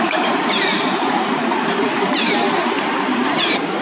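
Several short, high calls, each falling in pitch, four times over a steady outdoor background hum, with a single sharp click near the start.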